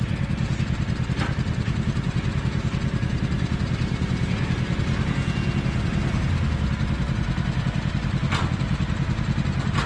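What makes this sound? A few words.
ATV engine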